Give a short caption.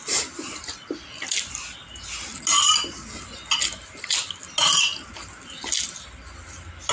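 Metal spoon and fork scraping and clinking against dinner plates while rice and chicken are scooped up, in irregular short strokes.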